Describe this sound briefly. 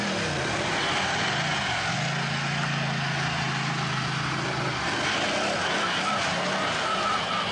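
Quad bike (ATV) engines revving and running as the quads drive through mud and over grass.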